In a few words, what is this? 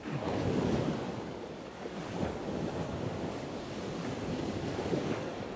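wind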